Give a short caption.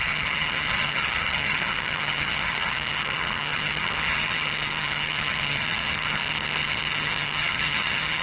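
High-performance powerboat running at speed through choppy water: a steady, loud rush of engine noise and wind on the deck-mounted camera.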